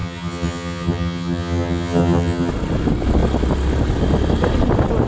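Vehicle driving over a rough, rocky dirt track: engine running low, with frequent knocks and rattles as it goes over the bumps.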